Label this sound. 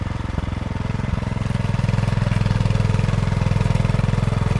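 rotavator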